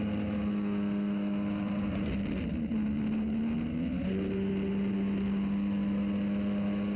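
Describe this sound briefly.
Jet-drive outboard motor on a jon boat running steadily under way. Its note dips briefly and climbs back several times as engine speed eases off and picks up again.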